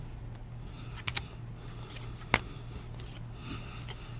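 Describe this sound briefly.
Trading cards being handled and sorted by hand: soft sliding and flicking, with several sharp clicks.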